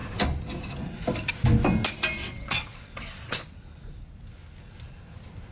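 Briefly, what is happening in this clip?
Pipe wrench clicking and clanking against a metal fitting under an old truck as a tight fitting is worked loose.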